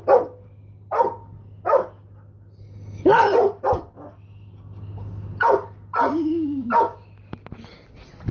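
A dog barking repeatedly, about eight barks at uneven intervals, one of them drawn out longer near the end.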